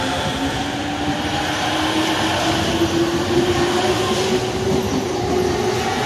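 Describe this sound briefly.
JR East E231 series 0 electric commuter train pulling away.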